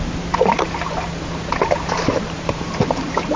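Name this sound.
bird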